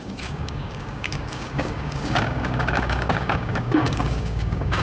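Hand tools clicking and knocking against bolts and a plastic underbody shield as it is unbolted, with irregular taps and scrapes and two sharper knocks a little after three and four seconds in.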